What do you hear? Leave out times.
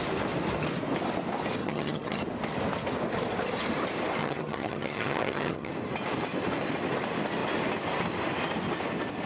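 Passenger cars of a train rolling past at close range, with a steady clatter of steel wheels over the rail joints.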